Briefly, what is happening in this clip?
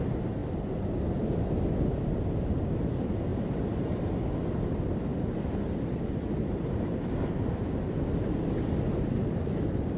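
A steady, even rushing noise, heaviest in the low range, like surf or wind, with no distinct events.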